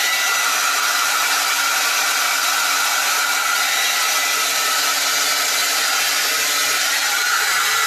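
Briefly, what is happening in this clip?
Conair hand-held hair dryer running steadily: rushing air with a constant high whine.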